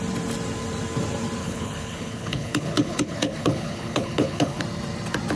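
Small hammer tapping a plastic cell cover down over the lead terminal posts of a lead-acid battery. A run of quick, sharp knocks starts about two and a half seconds in, and a few more come near the end.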